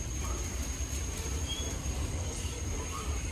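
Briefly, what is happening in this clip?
Interior of an R46 subway car running along elevated track: a steady low rumble of the wheels and car body, heard from inside the car.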